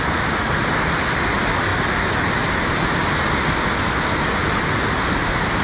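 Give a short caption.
Waterfall cascade: water rushing steadily over smooth rock and between boulders in a continuous, even rush.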